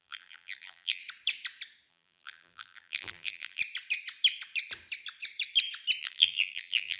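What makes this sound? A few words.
cockatiel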